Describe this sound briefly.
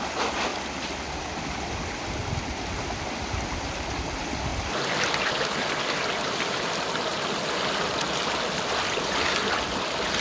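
Fast, muddy river rushing steadily over rocks in rapids, with a few brief splashes along the way.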